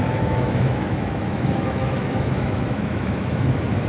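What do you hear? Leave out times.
Steady city traffic noise from cars on a nearby road, with faint voices of people around.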